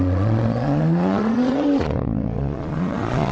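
Car engine being revved: its pitch climbs for about two seconds and drops away abruptly, then a second, shorter rev rises near the end.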